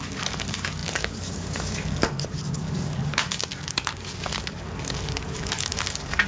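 Colourful glittery gym chalk blocks crushed and crumbled in the hands: a dense, irregular run of dry crunches and sharp crackles, with one louder crack near the end.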